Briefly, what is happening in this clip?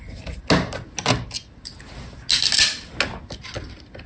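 Precision screwdriver turning out the screws of a laptop's heatsink and fan assembly: scattered light clicks and ticks of the bit and metal screws at irregular moments, a few sharper than the rest.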